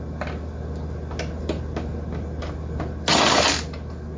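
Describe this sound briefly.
Dehumidifier being taken apart: scattered short runs of a power driver backing out screws, with clicks and knocks of plastic and metal parts being handled. A steady low hum sits underneath.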